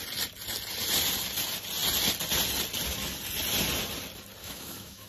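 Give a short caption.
Clear plastic bag crinkling and rustling as a bag is worked out of it.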